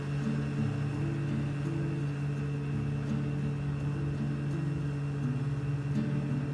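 River jet boat's engine running steadily under way, a constant drone over a steady rushing noise.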